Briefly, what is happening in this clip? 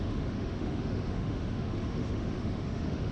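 Steady rushing noise on a Boeing 747 flight deck during a landing approach: airflow over the nose and the engines' low drone, heaviest in the bass with no changes.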